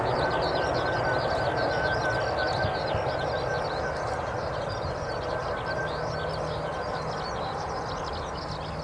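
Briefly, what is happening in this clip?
Jet engines of an Airbus A320-211 (CFM56-5A) during the landing rollout.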